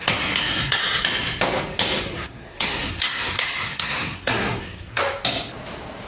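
Mallet striking 75 mm fixings to drive them through the tab fixing holes of a roof sheet on a steel shelter frame. About a dozen sharp knocks come at roughly three a second and stop about five and a half seconds in.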